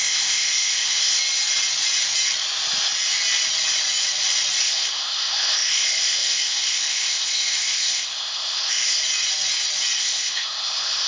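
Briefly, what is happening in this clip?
Electric angle grinder grinding a sheared-off steel bolt flat where it sits in an axle: a loud, steady, hissing grind over the motor's hum.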